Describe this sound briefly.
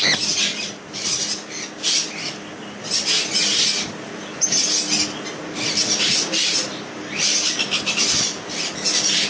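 A flock of sun conures screeching, with many short, shrill squawks in quick succession and overlapping. A low steady hum lies underneath.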